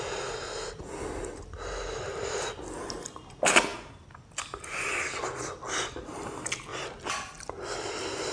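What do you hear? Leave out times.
A person eating by hand: wet chewing and mouth clicks from mouthfuls of rice and pork curry, with soft sounds of fingers mixing rice on a wooden board.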